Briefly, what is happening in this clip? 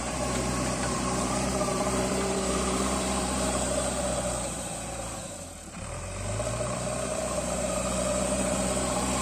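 JCB 3DX backhoe loader's diesel engine running hard. The revs drop and climb back up several times as the machine works.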